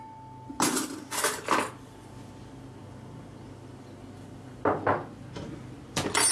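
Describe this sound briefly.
Metal spoon clinking and scraping in a plastic tub of egg, flour and honey batter.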